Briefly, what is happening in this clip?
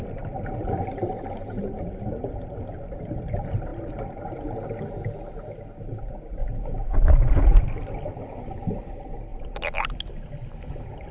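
Underwater sound heard through a camera housing: a steady muffled rumble of the water.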